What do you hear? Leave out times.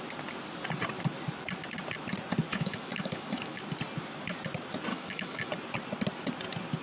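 Typing on a computer keyboard.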